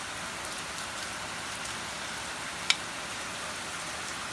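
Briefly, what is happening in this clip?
Steady hiss of heavy rain falling.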